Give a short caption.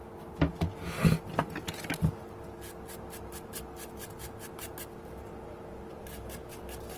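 A glass-fibre cleaning pen scratching at the pins of a small circuit board, with scattered light clicks from handling the board and tools.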